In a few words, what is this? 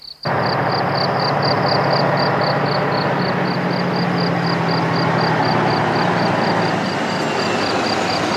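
truck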